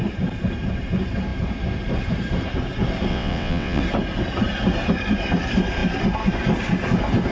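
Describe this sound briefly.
Steam tank locomotive working a train.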